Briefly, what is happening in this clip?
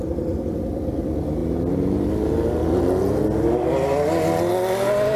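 Yamaha XJ6's inline-four motorcycle engine pulling away and accelerating.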